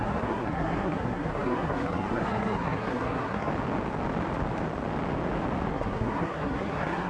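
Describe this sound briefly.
Heavy rain falling in a steady, dense downpour.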